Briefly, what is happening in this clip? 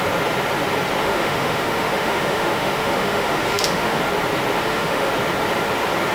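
Steady room noise: an even low hiss with a faint hum, broken only by a few tiny clicks.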